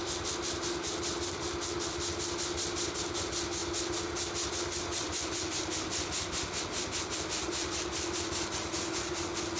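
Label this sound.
pouring grain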